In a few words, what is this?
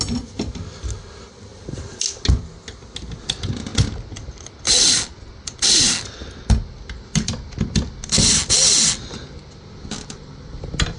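drill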